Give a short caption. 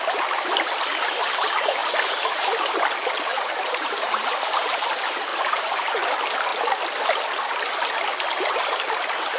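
Aquarium air stone bubbling: a steady stream of air bubbles rising and breaking at the water surface, a continuous fizzing with many small pops.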